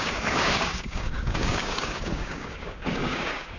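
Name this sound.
skis on snow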